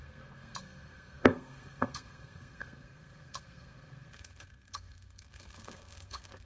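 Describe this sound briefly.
Glass mug set down on a wooden table: a sharp clink with a short ring.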